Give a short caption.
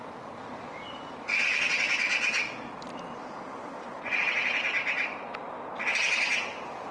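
Eurasian magpie chattering.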